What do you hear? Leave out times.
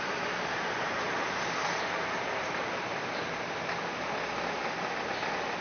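Steady hiss of background room noise.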